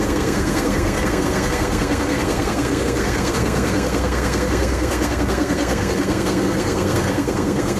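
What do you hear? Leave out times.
Amtrak passenger train running at speed, heard from inside the rear car: a steady rumble of wheels on rail.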